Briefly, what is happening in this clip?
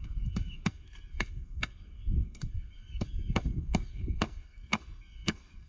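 Hammer driving fence staples into a wooden fence post to hold a tight-stretched barbed wire.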